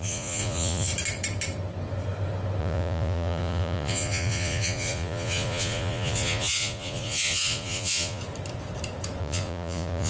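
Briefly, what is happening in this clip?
Small hard clicks, taps and scrapes of a pistol magazine's extension base plate, spring and body being worked by hand as the base plate is forced on: a stiff, awkward fit.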